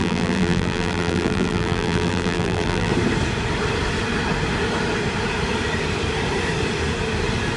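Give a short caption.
Long freight train of steel coal hopper wagons rolling past: a steady rumble and rattle of wagon wheels on the rails.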